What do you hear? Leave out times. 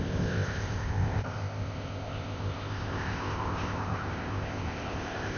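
Heavy street traffic of many motor scooters and motorcycles riding past among cars.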